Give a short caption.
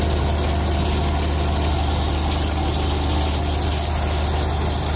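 Fishing boat's engine running with a steady low drone.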